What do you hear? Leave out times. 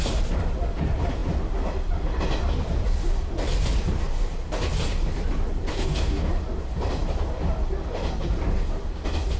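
JR 115-series KuHa 115-552 running at speed, heard from inside the car: a steady low rumble with the rattling 'gasha-gasha' of its bogies and the clack of the wheels over 25 m rail joints.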